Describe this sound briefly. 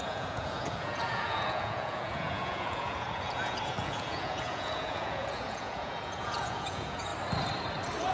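Indoor volleyball rally in a large hall: repeated thuds of the ball being hit and bouncing, over a steady din of players' voices from the surrounding courts.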